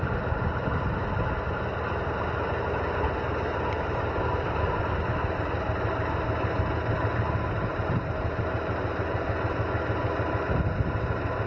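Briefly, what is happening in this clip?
Diesel engine of a 1999 Freightliner FLD120 tandem-axle dump truck idling steadily.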